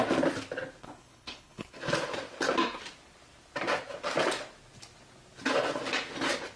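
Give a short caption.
A cardboard mailer box and small packaged products being handled and set down: rustling and scraping, with a string of light knocks and clatters that come and go.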